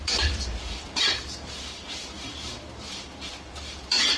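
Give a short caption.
Metal spatula scraping and knocking against a metal kadhai as vermicelli is stirred and roasted in ghee: irregular clinks and scrapes.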